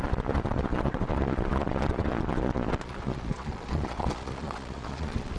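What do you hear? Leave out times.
Wind buffeting a microphone mounted on the outside of a moving car, with tyres rolling over a rough dirt and gravel track: a loud, crackling rush heaviest at the low end.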